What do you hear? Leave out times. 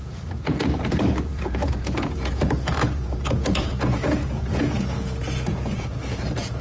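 Honeycomb ABS plastic grille screen being pushed and worked into a car's side air intake, clicking, knocking and scraping against the body panel edge as it is slid into place. The knocks come irregularly.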